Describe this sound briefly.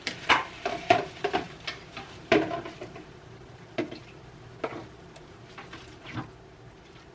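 Kitchen utensils clinking and knocking against a stainless-steel pot and plastic food containers as food is moved into them with tongs and a ladle.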